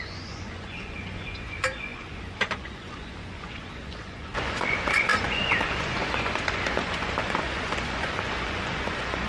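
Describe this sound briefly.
Rain pattering on the tent, coming and going in spells, with scattered louder drops striking; a few bird chirps are heard in the lulls.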